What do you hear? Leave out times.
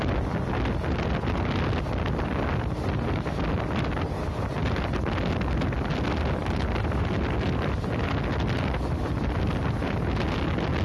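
Wind rushing over the microphone held out of a moving passenger train, mixed with the steady running noise of the coach on the rails.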